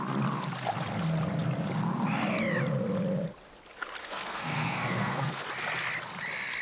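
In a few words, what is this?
seal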